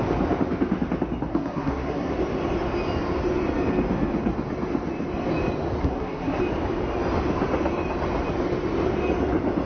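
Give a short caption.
Freight train of autorack cars rolling past close by: steady rolling noise of steel wheels on the rails, with some clickety-clack.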